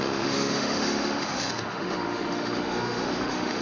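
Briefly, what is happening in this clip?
Motorcycle engine running while riding along a highway, heard from the bike itself under a steady rush of wind and road noise.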